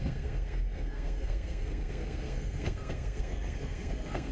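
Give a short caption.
Cabin sound of a KiHa 30 and KiHa 37 diesel railcar pair on the move: a steady low rumble of engine and wheels on rail.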